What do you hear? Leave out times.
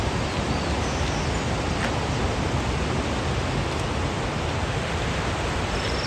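Steady rushing outdoor noise, an even hiss with no clear rhythm.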